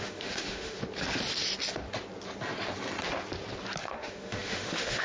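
A corrugated cardboard shipping box being opened by hand with scissors: irregular scraping, tapping and rustling of cardboard as the flaps are cut free and pulled back, with a longer rasp about one and a half seconds in.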